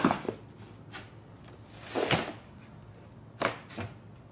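Cat's paws and body scraping and rustling against a cardboard box as it climbs in and moves about: a sharp scrape at the start, then a few shorter scrapes and rustles, with a longer one a little past two seconds in and two quick ones near the end.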